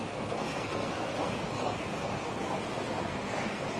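Egg-handling conveyor machinery running steadily and loudly, a dense continuous mechanical rattle from the conveyor lines carrying rows of eggs.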